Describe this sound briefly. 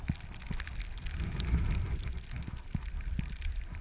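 Skis sliding over packed snow, a steady hissing scrape with scattered small ticks, over a low rumble of wind on the microphone.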